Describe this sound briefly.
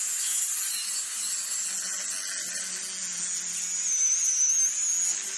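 Angle grinder cutting through a sheet of expanded metal, a loud high-pitched grinding whine.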